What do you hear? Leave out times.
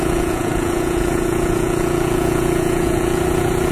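Minibike's Predator Ghost single-cylinder four-stroke engine running steadily under way at cruising speed, its pitch held nearly constant with a few brief wavers.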